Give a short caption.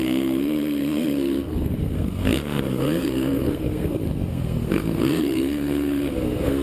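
Honda CRF450R's single-cylinder four-stroke engine being ridden hard on a motocross track.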